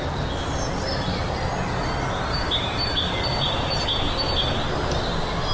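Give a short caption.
Forest songbirds singing.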